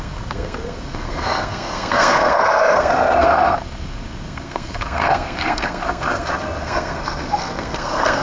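Electric RC 4x4 truck with a brushless motor driving on asphalt: a whirring run of motor, gears and tyres rises loud for about two seconds as it passes close. Near the end come a few sharp knocks and scrapes as it reaches the curb.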